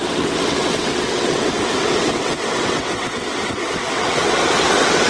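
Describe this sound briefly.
Ocean surf washing onto the beach, with wind on the microphone.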